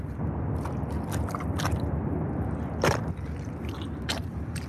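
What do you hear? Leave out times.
Irish Setter rubber boots squelching and sucking through deep wet mud, step after step, with several short wet squelches.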